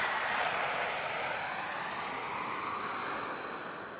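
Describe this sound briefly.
Twin-engine jet airliner passing on landing approach.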